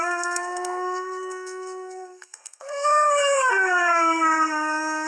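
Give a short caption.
Young male Curly Coated Retriever howling.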